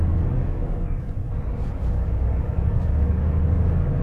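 Engine and road noise of a Mack semi truck under way, heard inside the cab: a steady low-pitched sound with a faint steady tone above it.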